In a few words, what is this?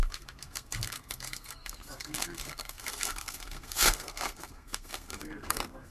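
pack wrapper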